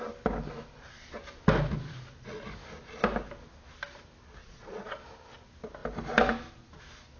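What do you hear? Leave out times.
Damp paper towel rubbing over a fiberglass rocket airframe and its fins to wipe off sanding dust. Scattered soft knocks come as the tube is moved about on the table.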